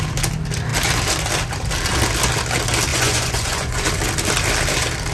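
Plastic packaging crinkling and rustling as it is handled, a steady run of small crackles.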